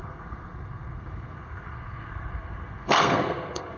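A single 9mm +P pistol shot from a Glock 17 about three seconds in, sharp and loud, with an echo that dies away over most of a second. A short click follows about half a second after the shot.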